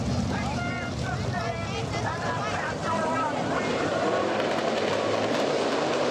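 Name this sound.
race car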